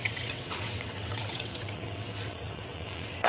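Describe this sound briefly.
Strained chicken stock being poured from a glass bowl into a hot wok of fried vegetables and shredded chicken, the liquid splashing and bubbling as it fills the pan.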